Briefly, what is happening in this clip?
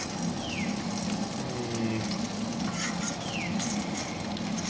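Butter sizzling in a steel frying pan as pan-fried brook trout are lifted out with a fork, with scattered light clicks of the fork against the pan.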